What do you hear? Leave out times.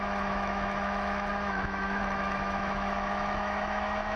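Sport motorcycle's engine running hard at fairly steady high revs on a race track, its pitch easing and rising gently through the corners.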